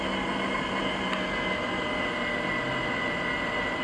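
A moving vehicle running steadily, its motor and road noise carrying a steady high whine, with a single faint tick about a second in.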